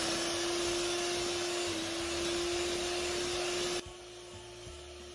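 Handheld electric mixer running at a steady whir, its beaters whisking eggs and sugar into a foam in a glass bowl. About four seconds in, the whisking noise drops off sharply while the motor hum keeps going.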